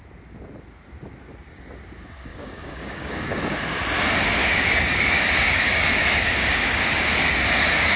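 700 Series Shinkansen passing through a station at high speed without stopping. A rushing noise swells over the first few seconds as it approaches, then becomes a loud, steady rush as the cars go by close at hand.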